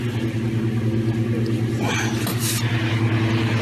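Steady low hum of several even tones, with a brief soft sound about halfway through.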